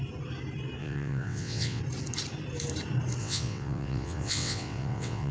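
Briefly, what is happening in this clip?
Kitchen knife slicing fresh ginger into thin strips on a hard stone countertop.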